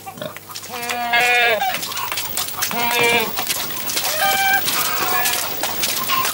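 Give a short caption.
Goats bleating a few times in short quavering calls, with chickens clucking.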